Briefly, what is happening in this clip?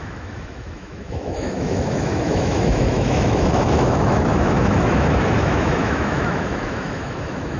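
Ocean surf breaking and washing up the beach, swelling and fading slowly as each set of waves comes in, with wind buffeting the microphone.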